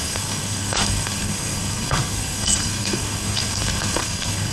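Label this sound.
soundtrack noise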